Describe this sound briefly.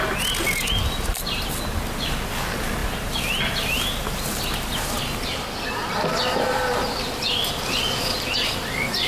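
Small birds chirping over and over in short, quick calls, with light clicks and scrapes from a paring knife peeling raw potatoes.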